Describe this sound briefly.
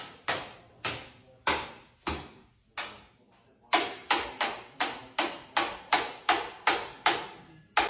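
Small hand bell rung over and over by a white-bellied caique, each strike ringing briefly and dying away.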